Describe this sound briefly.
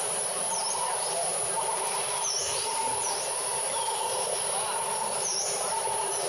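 Outdoor wildlife ambience: a steady, high-pitched insect drone.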